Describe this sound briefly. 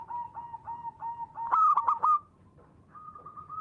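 Zebra dove (perkutut) calling.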